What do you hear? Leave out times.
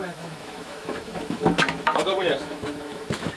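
Men's voices talking, with several sharp knocks and clatters in between.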